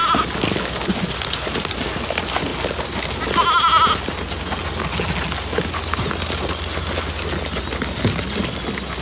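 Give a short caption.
Newborn lambs bleating.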